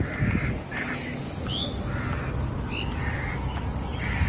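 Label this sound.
crow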